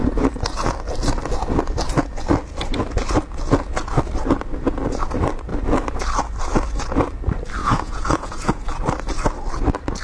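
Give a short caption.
Shaved ice crunching as it is dug out of a tub by a gloved hand and bitten and chewed, picked up close by a clip-on microphone: a dense, unbroken run of crisp crackles.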